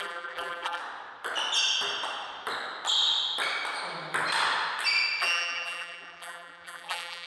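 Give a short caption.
Table tennis ball struck back and forth in rallies: quick, sharp clicks off the rackets and the table, each with a short, high ringing.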